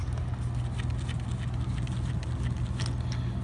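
Stacks of poker chips clicking and rattling irregularly against each other and the cardboard dividers of a paper chip box as it is handled. The rattle comes from a loose fit: the chips shift in their compartments. A steady low hum runs underneath.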